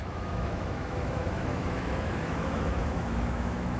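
Low outdoor rumble that rises within the first second and then holds steady, with a single click right at the start.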